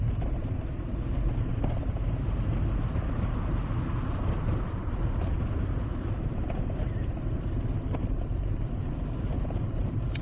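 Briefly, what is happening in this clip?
Steady low rumble and rush of riding a bicycle with the camera on board: wind on the microphone and tyre noise, with traffic on the road alongside.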